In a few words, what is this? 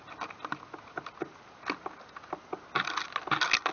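tapping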